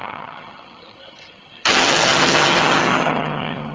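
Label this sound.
rifle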